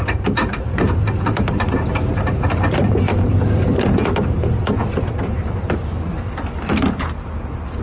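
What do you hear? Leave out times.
Irregular clicks and knocks of a hard plastic part and metal fittings being handled and fitted at a compact tractor's mower deck.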